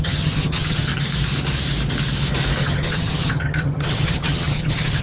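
Aerosol can of Craft Bond spray adhesive hissing in short spurts, about two a second, with a slightly longer pause a little past halfway.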